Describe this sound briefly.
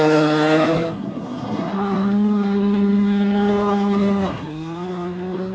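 Škoda Fabia R5 rally car's turbocharged four-cylinder engine revving hard and shifting up through the gears as it drives flat out on gravel, the revs climbing and dropping again and again, with gravel noise under the tyres. Several separate passes follow one another with abrupt cuts between them.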